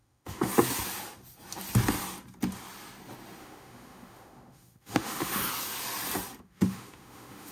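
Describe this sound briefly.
Large cardboard toy box being slid across a tabletop and handled.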